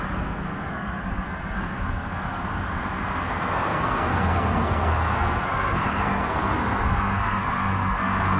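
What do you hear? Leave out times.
Street traffic: cars passing one after another.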